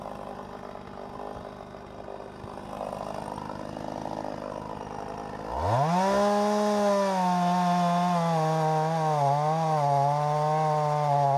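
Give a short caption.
Husqvarna 44 two-stroke chainsaw running at full throttle through a log.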